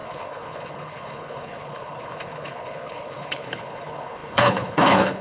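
Scissors snipping open a plastic-foil sauce sachet in a few small sharp clicks, over a steady background hum. Near the end come two loud crackles as the opened sachet is handled.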